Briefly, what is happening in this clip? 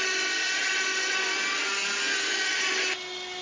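Power saw cutting lengthwise through a steel wall stud.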